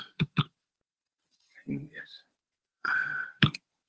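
A few short, sharp clicks, twice in quick succession about half a second in and again near the end, with quiet muttered words between them.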